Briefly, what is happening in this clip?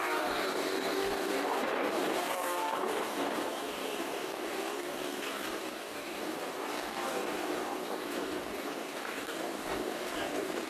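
Motorcycle engine running while riding on a rough road, its pitch drifting slowly up and down.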